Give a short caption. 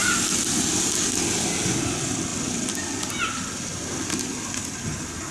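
N gauge model train (Greenmax Kintetsu 12410 series four-car set) running on plastic track: a steady whirring hiss from the motor and wheels with scattered sharp clicks.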